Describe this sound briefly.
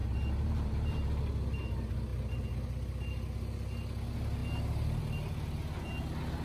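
Komatsu D51PX bulldozer's diesel engine working, its load swelling and easing.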